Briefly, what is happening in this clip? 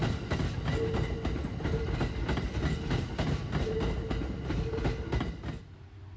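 The EF81-hauled E26 series Cassiopeia train passing at speed, its wheels clicking rapidly over the rail joints.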